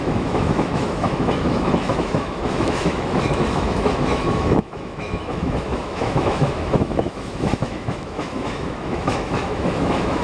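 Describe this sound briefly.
Moving diesel locomotive heard from its running board: a steady rumble of engine and wheels on the rails.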